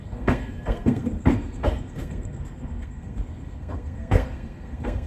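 Passenger train running on the track: a steady low rumble with irregular sharp clacks of the wheels passing over rail joints.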